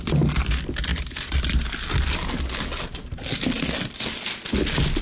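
Clear plastic packaging bag crinkling continuously as it is pulled off and handled, a dense run of sharp crackles.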